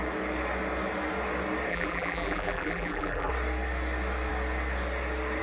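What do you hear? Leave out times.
Live death industrial noise: a dense, steady wall of distorted noise over a deep low drone, with no clear beat.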